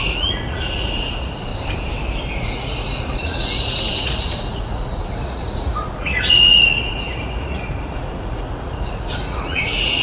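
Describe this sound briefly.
Several songbirds singing in a dawn-chorus-like mix, short varied phrases overlapping one another over a faint steady background hiss.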